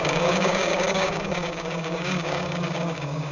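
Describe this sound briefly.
A motor running steadily, its low drone wavering slightly in pitch.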